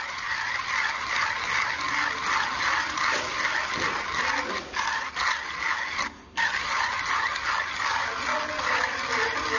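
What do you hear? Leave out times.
1Zpresso hand coffee grinder being cranked, its burrs crunching coffee beans to a medium-fine grind with a fast, dense rattle.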